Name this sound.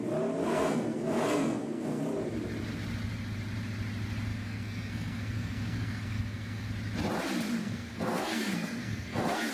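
motorcycle exhaust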